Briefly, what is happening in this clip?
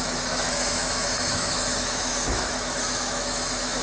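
A 15-inch-gauge one-third-scale steam locomotive running slowly past over pointwork, its wheels clicking over the rail joints.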